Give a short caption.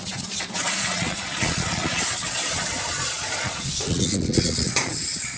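High-pressure water jet from a washer hose hitting the bare steel frame of a stripped Tata bus body: a steady spraying hiss with rattling spatter off the metal.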